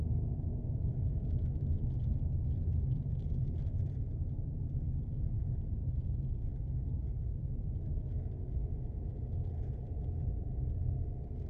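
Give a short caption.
Steady low rumble of a car driving slowly in town, heard from inside the cabin: engine and tyre road noise.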